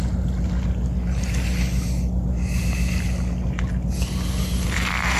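Steady low mechanical drone made of several held low tones, with a brief rustle near the end.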